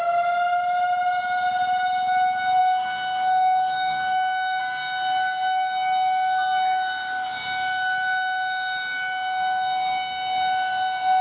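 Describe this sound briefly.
Federal Signal 2001-130 outdoor warning siren sounding its noon signal, its rotating horn holding one steady high tone.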